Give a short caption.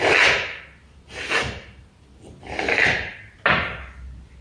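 Small kitchen knife cutting cucumber on a wooden cutting board.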